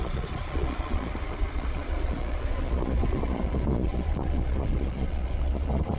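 1940 Ford pickup's 221 ci flathead V8 idling steadily, a low even rumble.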